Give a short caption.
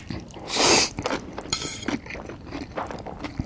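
Close-miked eating of thick Jjapaghetti black-bean noodles.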